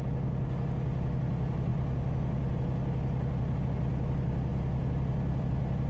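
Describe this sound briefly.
Steady engine drone and road noise heard inside a vehicle's cab at highway speed.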